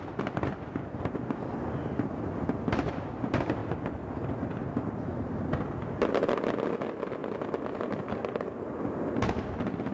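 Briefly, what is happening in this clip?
Aerial fireworks shells bursting in a dense, continuous barrage: many overlapping bangs and pops with no pause between them.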